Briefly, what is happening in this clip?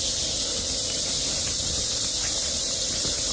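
A steady high-pitched hiss, unchanging throughout, with a faint low rumble beneath.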